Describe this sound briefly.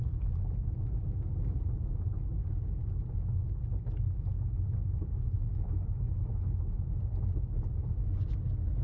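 Car driving, heard inside the cabin: a steady low rumble of road noise on a gravel lane, with a few sharp ticks.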